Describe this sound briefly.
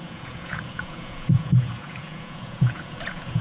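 Kayak paddling: uneven splashes and knocks of the paddle in the water and against the hull.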